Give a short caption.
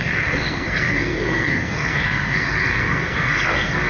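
Birds calling in a steady, continuous chatter, over a low steady hum, with a few faint clicks as roti is torn on a steel plate.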